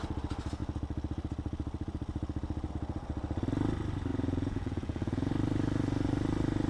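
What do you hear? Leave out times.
Fuel-injected 250cc single-cylinder engine of an RPS Hawk DLX 250 dual-sport motorcycle, running a custom ECU tune.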